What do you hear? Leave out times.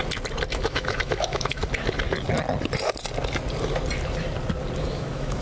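Close-miked eating of raw chilli-marinated shrimp: wet chewing and sucking, and the shell crackling as a shrimp is peeled by hand, with a dense run of quick clicks throughout.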